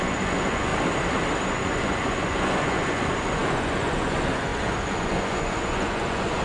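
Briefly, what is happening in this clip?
Steady engine and road noise of a car being driven, heard from inside the cabin, with a faint high whine through the first two-thirds.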